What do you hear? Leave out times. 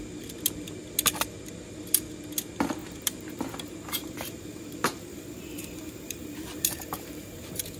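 Scattered sharp clicks and light metallic clinks, irregular, as of utensils being handled while slicing and serving meat, over a faint steady hum.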